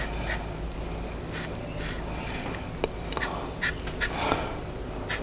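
Short scratchy strokes of a marker on a steel differential brace, marking where it is to be clearanced for the diff breather, over a low steady hum.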